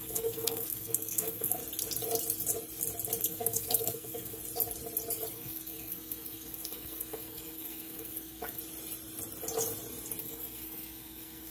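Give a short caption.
Kitchen faucet running into a stainless steel sink.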